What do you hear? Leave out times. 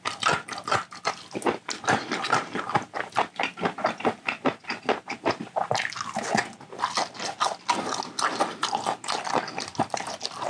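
Close-miked chewing and crunching of fried, battered Korean market food, a stuffed fried pepper (gochu twigim), as a continuous run of small crisp clicks and wet mouth sounds.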